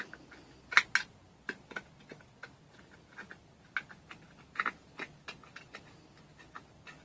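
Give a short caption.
Irregular clicks and taps of small engine parts and hand tools being handled and fitted.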